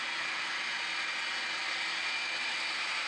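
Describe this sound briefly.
Onboard sound decoders of HO scale ES44AC and SD60I model diesel locomotives play diesel engine running sound through their small speakers, mixed with the models' motor and wheel noise on the track. The sound grows slowly louder as the locomotives approach.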